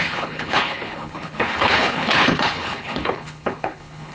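Irregular clicks, knocks and scrapes of a one-handed bar clamp being handled and squeezed down to hold a Formica sheet to the plywood.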